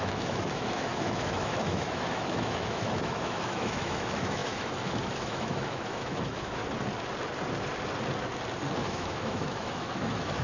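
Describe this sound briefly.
Heavy rain falling steadily on the roof and windscreen of a four-wheel drive, heard from inside the cabin.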